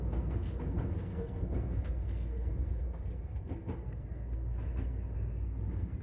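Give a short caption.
Hankyu Kyoto Line electric train running, heard from inside the front car: a steady low rumble with clicks of wheels over rail joints.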